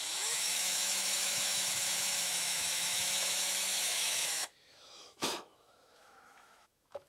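Small electric drill spinning up and running steadily for about four seconds as it bores a hole through thick plywood servo bearers, then stopping abruptly. A single sharp knock follows about a second later.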